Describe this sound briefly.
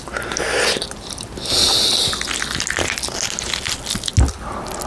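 Close-miked, wet chewing and lip-smacking of a person eating braised chicken adobo and rice by hand, with many quick irregular mouth clicks.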